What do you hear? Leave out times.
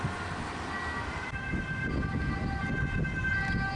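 Two-tone sirens of Dutch ambulances, alternating between a high and a low note, with more than one siren sounding at once over road-traffic rumble.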